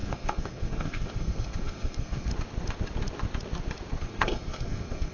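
Hamster gnawing on cardboard: a fast, irregular run of small crunching clicks as its teeth bite and tear the card, with one louder crack about four seconds in.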